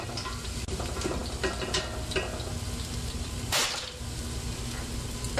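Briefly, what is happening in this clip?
Diced bacon, onion and minced garlic sizzling in a pot over medium heat.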